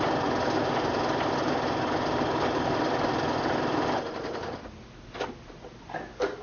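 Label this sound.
sewing machine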